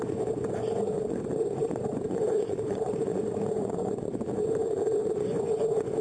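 Steady rushing drone of wind and rolling vibration picked up by a camera mounted on bicycle handlebars while riding along an asphalt path, with a few light clicks.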